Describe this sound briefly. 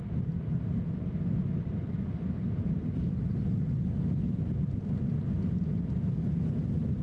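Wind buffeting the microphone.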